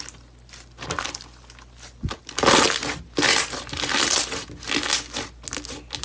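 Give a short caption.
Thick slime being pressed, stretched and squeezed by hand, giving dense sticky crackling and popping clicks in uneven bursts.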